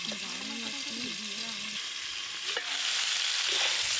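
Pieces of pointed gourd and potato sizzling as they fry in mustard oil in an aluminium kadai, stirred with a metal spatula. A single knock about three seconds in, after which the sizzling grows louder.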